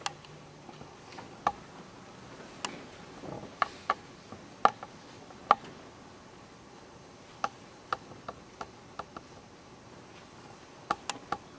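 A US flag being folded by hand, its fabric pulled taut, giving sharp, irregular clicks and snaps in small clusters, about sixteen in all.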